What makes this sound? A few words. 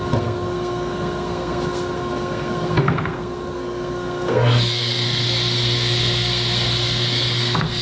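table saw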